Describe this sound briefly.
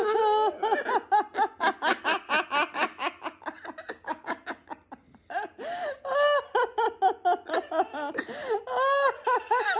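Laughter from a woman and her hyacinth macaw together: quick runs of 'ha-ha-ha' pulses, the macaw imitating her evil laugh.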